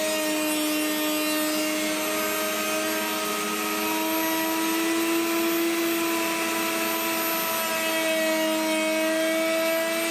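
Handheld plunge router with a wide bit, about 4 cm across, set to a reduced speed, cutting into wood. It makes a faint steady motor whine whose pitch sags and recovers slightly as the load on the bit changes.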